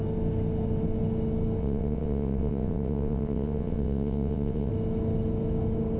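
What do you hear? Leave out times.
MAN Lion's City CNG city bus heard from inside the cabin while under way: its natural-gas engine and ZF automatic driveline make a steady drone with held tones over road rumble.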